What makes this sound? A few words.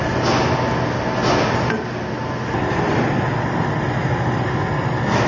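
testing machine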